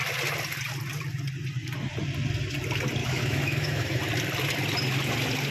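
Washing machine running on its wash setting with water in the tub: a steady motor hum under the rush and slosh of churning water. It is on a test run after its gearbox was refitted, to check the repair of a noisy, slow-turning wash.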